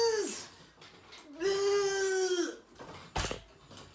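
A man's strained cries of effort while pushing out the last leg-extension reps to failure: a short held cry, then a longer one held at a steady pitch. A thump follows about three and a half seconds in.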